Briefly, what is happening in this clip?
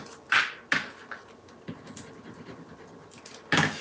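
Cardstock box pieces being handled.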